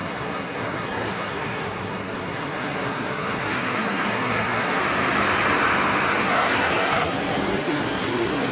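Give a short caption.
Heavy-lift deck cargo ship passing close by.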